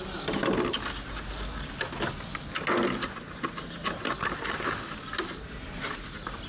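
Thin clear plastic food tubs being handled and set on concrete: a run of irregular clicks and crackles, loudest about two and a half seconds in.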